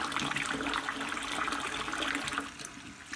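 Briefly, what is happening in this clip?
Cold tap water running into a pot of cooked chickpeas in a stainless steel sink while a spatula stirs them, with light clicks and scrapes, rinsing the chickpeas to loosen their skins.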